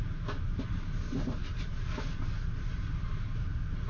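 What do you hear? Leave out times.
A steady low hum, with a few faint rustles and clicks as a sheet of peel-and-stick wallpaper and its paper backing are handled and pressed onto a curved wall.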